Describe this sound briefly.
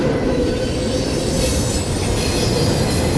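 Double-stack container train's well cars rolling past, a loud steady rumble of steel wheels on rail. High-pitched steel-on-steel squeals come and go over it.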